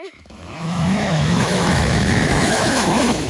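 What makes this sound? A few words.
zipper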